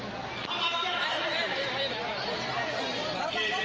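A man's voice carried through a microphone and loudspeakers, over the chatter of a crowd.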